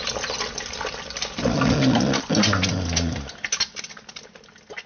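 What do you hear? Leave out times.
Kitchen tap running into a sink, with dishes and utensils clinking and knocking.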